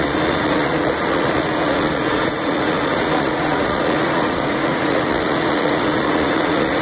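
A 500 hp shunt-wound DC motor running steadily under heavy load on a test stand, at about 1,150 rpm and about 310 kW. The running noise is loud and even, with a steady hum through it.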